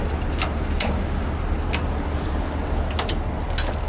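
A red ratchet strap being pulled around the burned metal of a dump truck cab: scattered sharp clicks and rattles, with one louder knock about a third of half a second in, over a steady low rumble.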